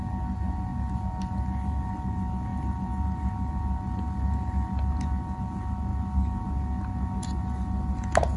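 Steady low hum and rumble of background noise, with a few faint clicks and taps from a baitcasting reel being handled.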